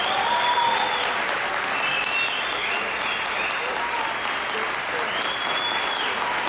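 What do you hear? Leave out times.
Audience applauding steadily.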